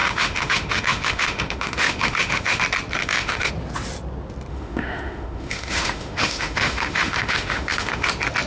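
Hand-twisted salt grinder crushing coarse salt: a rapid run of ratcheting clicks, about six a second, that stops for about two seconds midway and then starts again.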